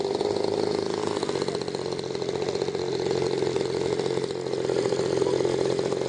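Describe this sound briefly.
Engine of a large yellow Cub-style RC model airplane. After a brief rev it drops back and runs steadily at low throttle with the propeller turning.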